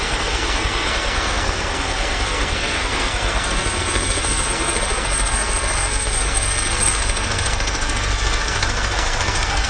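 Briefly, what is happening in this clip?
Robinson R44 piston-engined helicopter hovering low, its engine and rotor running steadily with a constant rotor throb.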